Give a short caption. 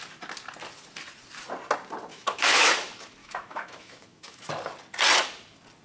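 Construction paper being torn by hand into pieces: about four separate rips.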